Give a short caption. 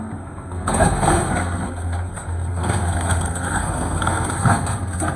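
Caterpillar 315B L hydraulic excavator's diesel engine running steadily as the machine tears into a wood-frame house, with cracking and crunching of splintering lumber and falling debris. A louder crash comes late on.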